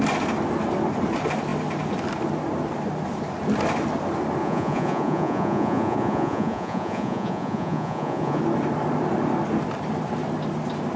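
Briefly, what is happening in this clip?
Isuzu Erga PJ-LV234L1 city bus's six-cylinder diesel engine running steadily while the bus drives, heard inside the passenger cabin with tyre and road noise.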